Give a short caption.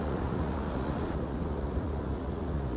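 Fast-flowing mountain stream rushing steadily, a loud even rush of water.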